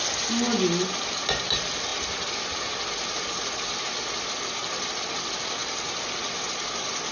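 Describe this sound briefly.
Pot of onion curry base simmering and sizzling on the hob: a steady hiss.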